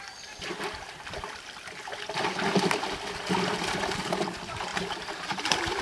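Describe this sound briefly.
Shallow pond water splashing and trickling around a net hauled into the shallows, as fish are picked out of it by hand, in irregular small splashes.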